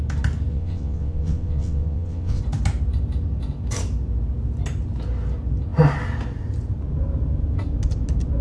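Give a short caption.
Typing on a computer keyboard: irregular keystroke clicks over a steady low hum.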